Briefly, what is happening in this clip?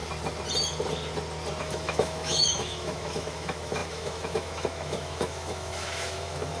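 Scattered small clicks and scrapes of metal workshop parts being handled, as a cast aluminium foot is held and fitted against a milling machine bed.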